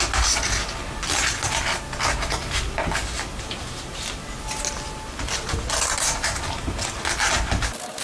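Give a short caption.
Strips of cardboard rustling and scraping against a shallow metal tin as they are pushed down and packed tightly into it. Irregular short scuffs and clicks come in clusters.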